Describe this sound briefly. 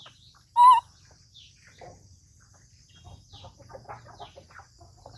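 Chickens clucking in a run of short calls.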